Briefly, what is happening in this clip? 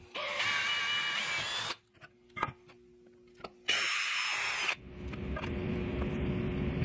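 Cordless drill running in three bursts, the last the longest and roughest, drilling a plywood mounting board that is to be fixed to concrete with Tapcon screws.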